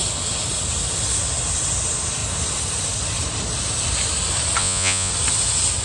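Colored smoke fireworks hissing faintly and steadily as they pour out smoke, with a few faint ticks about four and a half seconds in.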